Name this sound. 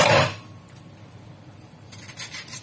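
water tap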